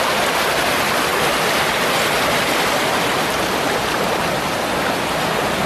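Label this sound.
spillway water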